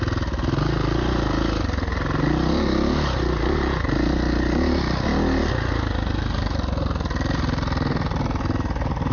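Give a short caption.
Suzuki motocross bike engine running hard while being ridden, its note rising and falling as the throttle opens and closes.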